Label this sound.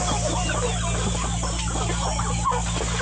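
chicken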